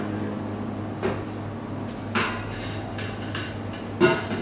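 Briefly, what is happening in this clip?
Bar-room ambience: a steady low hum with scattered short clinks and knocks of crockery and glassware being handled, about eight in all.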